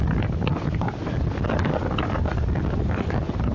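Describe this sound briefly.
Storm wind buffeting the microphone in a loud, steady rumble, over rough sea waves washing against the pier.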